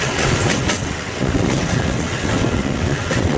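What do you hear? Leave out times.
Indian passenger train running at speed, heard from an open coach doorway: the steady running noise of the wheels on the rails.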